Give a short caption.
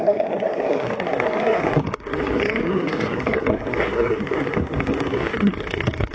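Steady droning hum of a boat engine heard underwater, two even tones holding level.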